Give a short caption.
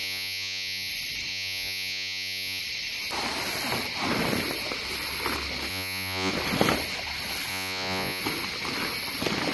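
Insects calling.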